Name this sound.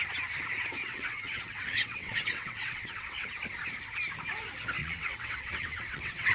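chicken flock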